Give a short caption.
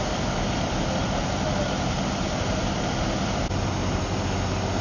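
Fire engine's engine idling steadily with a low, even hum.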